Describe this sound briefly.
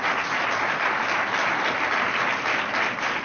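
An audience applauding steadily and at length.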